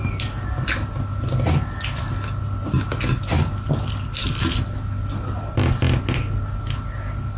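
Eating sounds: hands tearing apart grilled fish and handling food on a plate, with scattered short clicks and knocks and a brief tearing rustle just past the middle, over a steady low hum.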